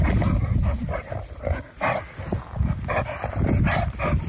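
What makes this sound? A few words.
dog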